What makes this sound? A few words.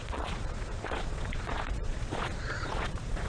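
footsteps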